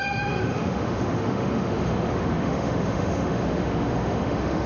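DE10 diesel locomotive running as it rolls slowly along the platform, a steady rumble of engine and wheels. The last of its horn blast dies away within the first second.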